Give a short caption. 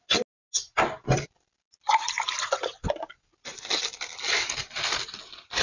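A metal spoon scoops thick soup from a metal pot onto a plate, making a run of short clicks and scrapes.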